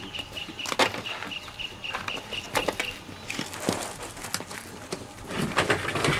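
Scattered knocks and scrapes of a wooden animal crate being handled on a truck bed. Over the first half a bird calls a rapid string of high notes, about four a second, which stops about two and a half seconds in.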